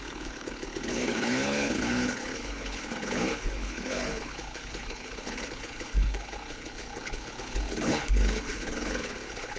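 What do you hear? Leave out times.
Dirt bike engine revving up and falling back in repeated bursts of throttle at low speed over rocks.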